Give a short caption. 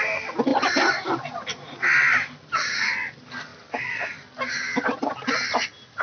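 A flock of free-range desi chickens and ducks calling as they forage.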